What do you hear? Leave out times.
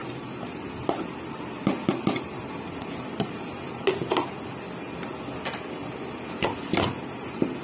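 A spoon stirring flour into a wet bread-dough mix in a stainless steel bowl, with irregular clicks and knocks of the spoon against the bowl.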